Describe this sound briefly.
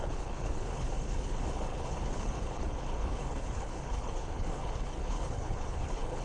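Motorcycle riding along at steady speed: a constant loud rush of wind on the action-camera microphone, with the engine running underneath.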